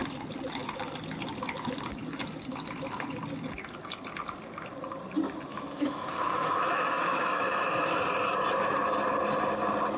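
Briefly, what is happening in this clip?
Two Keurig K-Supreme single-serve coffee makers brewing 8-ounce cups: the water pump runs and coffee streams and trickles into glass mugs.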